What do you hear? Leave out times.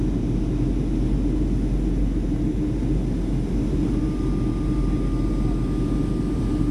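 Cabin noise inside a Boeing 737 on descent: a steady low rumble of the jet engines and rushing air.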